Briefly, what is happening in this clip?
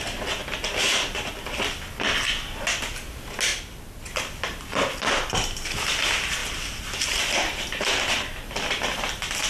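Packing paper crinkling and rustling as an item is wrapped for shipping, in short, irregular crackles.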